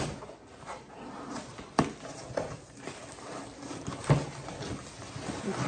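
Cardboard box and packaging being handled: irregular rustling and scraping with a few sharp knocks, the loudest about four seconds in.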